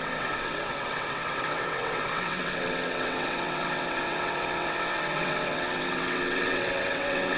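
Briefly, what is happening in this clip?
RC model plane's motor running, picked up by a camera on the plane's tail.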